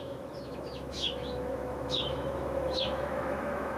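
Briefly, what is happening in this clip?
A flock of house sparrows chirping, a dense run of short, repeated chirps from many birds at once.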